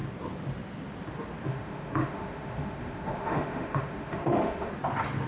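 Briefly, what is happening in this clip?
Sparse small clicks and taps, about seven of them, from fingers unplugging cable connectors on a laptop motherboard.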